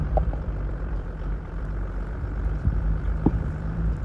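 Car engine running with tyre and road noise, heard from inside the moving vehicle with its window open: a steady low hum.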